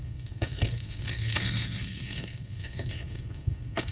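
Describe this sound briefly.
Dry fallen leaves crunching and rustling underfoot, in faint, irregular crackles.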